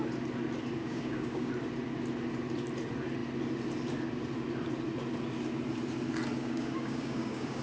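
A steady low machine hum at an even level, with a few faint small clicks over it.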